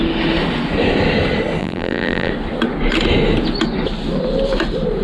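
Metal spanner clicking against the nut on a starter motor's positive terminal as the nut is run down, four short sharp clicks over a steady background hiss.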